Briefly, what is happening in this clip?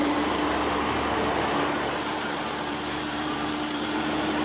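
Mercedes-Benz coach's diesel engine running loud and steady as the coach rounds a hairpin bend.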